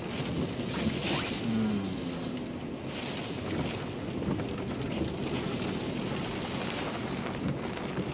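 Hurricane wind and heavy rain lashing a vehicle as it drives through the storm: a steady rushing noise over a low rumble, swelling in gusts.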